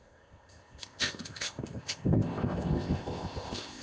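A few sharp rustles about a second in, then a steady low rumble of wind buffeting the microphone from about halfway through.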